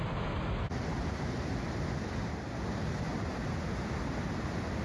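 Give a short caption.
Steady rushing noise of ocean surf with wind buffeting the microphone.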